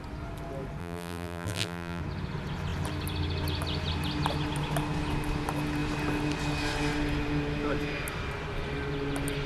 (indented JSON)
{
  "title": "Eintritt ins Marzilibad",
  "date": "2011-06-10 13:45:00",
  "description": "Marzilibad, Eintritt gratis, jedoch Kästchengebühr, Bärndütsch der langsamste Dialakt der Schweiz",
  "latitude": "46.94",
  "longitude": "7.44",
  "altitude": "507",
  "timezone": "Europe/Zurich"
}